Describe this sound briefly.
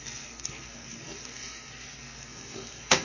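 Eggs and leftover rice frying in a nonstick pan.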